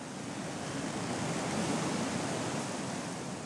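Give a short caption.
Ocean surf.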